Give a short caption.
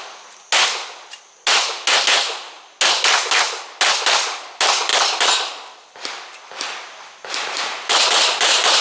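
Pistol gunfire on a practical-shooting stage: rapid strings of shots with short pauses between them, each string trailing off in echo.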